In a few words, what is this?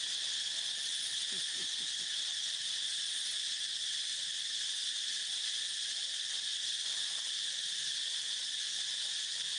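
insects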